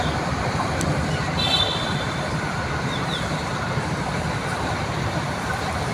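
Steady rumble of road traffic, with a short high tone about one and a half seconds in.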